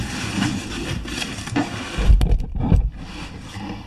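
Cardboard shipping box being opened by hand: flaps scraping and rubbing and packing paper crackling, with a couple of dull knocks a little past halfway through.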